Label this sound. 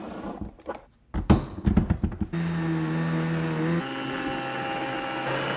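blender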